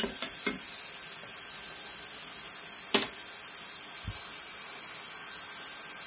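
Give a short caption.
A pan of octopus, shrimp and mushrooms simmering in a sweet-spicy Korean galbi sauce: a steady hiss of steam and bubbling, with a few light knocks.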